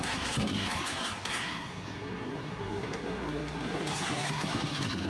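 Honda CBR150 motorcycle's single-cylinder engine, remote-started through an aftermarket anti-theft alarm, running at a steady idle.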